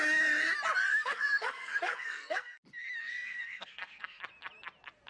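High-pitched laughter: loud squealing laughs with falling pitch for about three seconds, then after a brief gap a rapid snicker of short 'heh' sounds, about six a second, growing fainter.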